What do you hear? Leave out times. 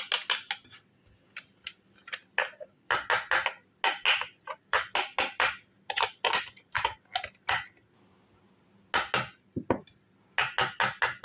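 Small plastic toy camera being handled at its battery compartment.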